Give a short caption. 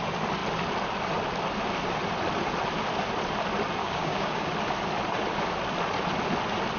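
Small stream rushing steadily over a shallow riffle, a continuous even splashing of water.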